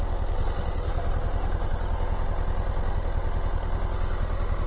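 Motorcycle engine running steadily while riding, a low pulsing rumble with road and wind noise.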